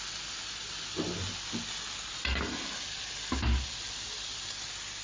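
Chicken wings and vegetables sizzling steadily on a hot grill pan, with two loud clunks about two and a half and three and a half seconds in as the pan is lifted off the stove and set down on the counter.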